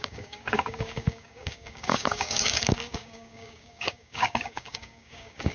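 Irregular wet squelches, small splashes and scattered sharp knocks of hands and feet working in shallow mud and water. The loudest is a single sharp knock about two and a half seconds in.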